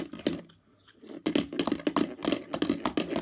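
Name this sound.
toy horses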